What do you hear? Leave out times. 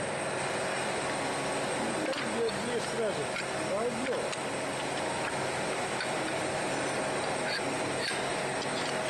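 Steady, loud drone of workshop machinery with a faint low hum.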